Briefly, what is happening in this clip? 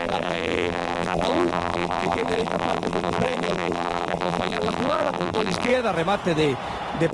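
Football TV broadcast audio at low level: a commentator talking continuously over stadium crowd noise.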